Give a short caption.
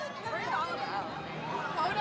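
Overlapping high-pitched voices, children talking and calling out over each other with background chatter, none of it clear as words.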